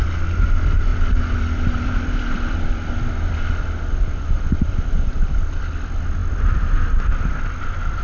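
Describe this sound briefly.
Honda 15 hp four-stroke outboard motor running at speed on a passing boat over a heavy low rumble.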